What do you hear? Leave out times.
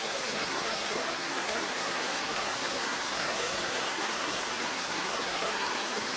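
Creek water rushing over rocks in a shallow riffle: a steady, even rush.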